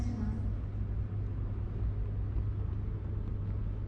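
Steady low rumble of ambience in a large, near-empty airport terminal hall. The end of a public-address announcement carries into the first half-second.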